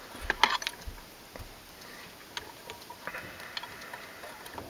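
Light clicks and taps of small metal pen-kit parts being handled and lined up on a pen press: a cluster of sharp clicks about half a second in, then a few scattered faint ticks.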